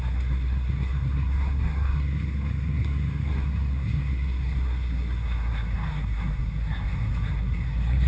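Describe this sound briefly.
Mercedes 560SEL V8 running at a steady idle, heard from inside the stripped cabin.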